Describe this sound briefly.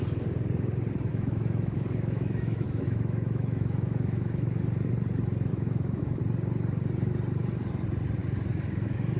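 A motorcycle engine runs steadily while riding through city traffic, over a haze of wind and road noise.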